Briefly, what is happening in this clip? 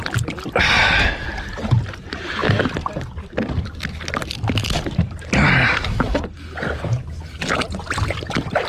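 Water splashing and sloshing at the boat's side as a caught fish is held in the water by hand, with scattered handling knocks.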